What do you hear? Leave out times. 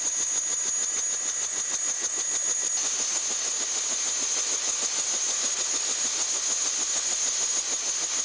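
UH-1 Huey helicopter's turbine engine running steadily: a constant rushing noise with a steady high whine.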